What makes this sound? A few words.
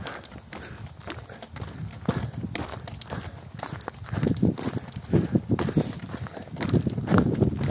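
footsteps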